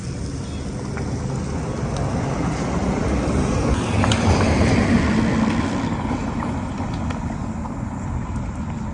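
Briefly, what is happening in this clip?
A vehicle passing by.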